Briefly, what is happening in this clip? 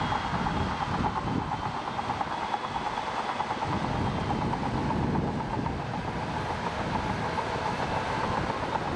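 Shantui DH17 crawler bulldozer running under load as it pushes soil with its blade.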